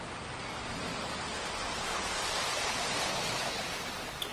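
Rushing, splashing water as a vehicle's tyres plough through deep standing floodwater on the road. It swells about two to three seconds in and eases toward the end.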